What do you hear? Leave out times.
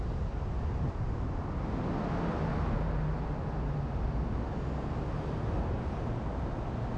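Steady rumble of a car driving at city speed: tyre and engine noise with some wind on the microphone.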